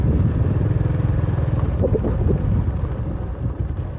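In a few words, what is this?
motorcycle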